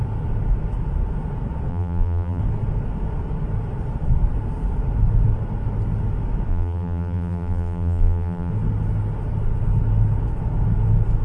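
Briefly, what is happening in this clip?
Car driving at road speed, heard from inside the cabin: a steady low rumble of engine and tyre noise that swells a little now and then.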